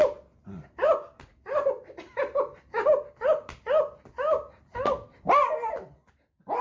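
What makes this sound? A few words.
dog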